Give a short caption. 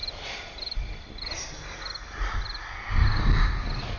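Crickets chirping in a steady, evenly spaced rhythm, with a few short falling hoot-like calls and a deep rumble underneath that comes and goes.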